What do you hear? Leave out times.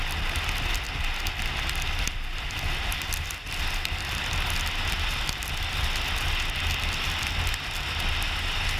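Wind buffeting and road noise from a moving car, picked up by a camera mounted on the outside of the car: a steady low rumble from the wind on the microphone, under a continuous hiss of tyres on a wet road.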